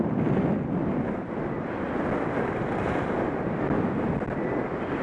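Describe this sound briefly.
Wind rushing over a skier's helmet-camera microphone during a downhill run, mixed with the hiss of skis on packed snow, swelling and easing through the turns.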